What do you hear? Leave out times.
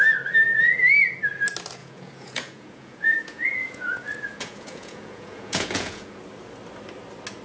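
Fingerboard on a wooden tabletop: sharp clacks as the little board pops and lands, with rolling scrapes between.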